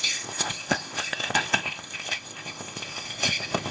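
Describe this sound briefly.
Metal chains of a horse team's harness and log hitch clinking and jangling, a quick irregular run of sharp clinks with a bright ringing note.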